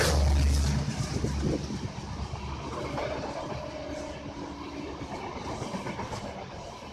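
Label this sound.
passenger train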